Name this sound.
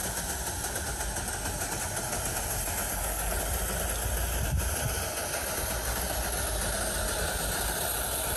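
model steam locomotive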